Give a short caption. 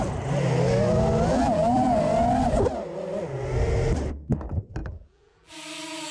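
Racing quadcopter's brushless motors and propellers whining, the pitch rising and falling quickly with the throttle.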